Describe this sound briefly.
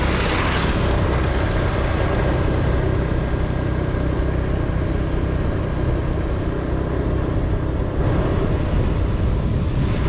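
Steady rushing wind and road noise from a vehicle travelling along a paved road, heaviest in the low end.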